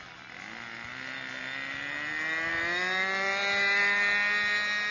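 RC model airplane engine throttling up for the takeoff roll, its pitch rising steadily for about three seconds as it grows louder, then holding steady and fading slightly near the end.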